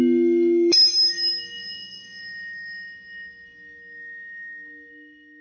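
Two held tones end with a single sharp strike of a bell-like metal instrument about half a second in. It rings on with several clear tones and fades slowly over the next few seconds, its lower tones wobbling in a slow beat.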